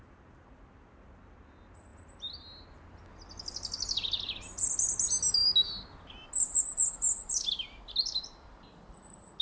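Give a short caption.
Small birds chirping.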